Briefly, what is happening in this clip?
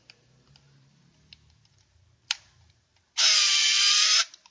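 Olympus AZ-1 Zoom compact film camera: a sharp click.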